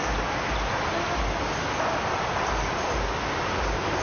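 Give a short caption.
Outdoor ambience.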